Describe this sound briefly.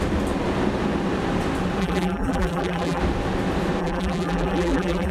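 Cabin noise inside a 2017 New Flyer XN40 Xcelsior CNG bus under way: the steady rumble of its Cummins ISL-G natural-gas engine and road noise, with faint rattles.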